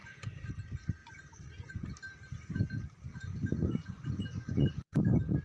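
Herd of water buffalo on the move, with animal calls over irregular low rumbling surges. The sound drops out for a split second a little before the end.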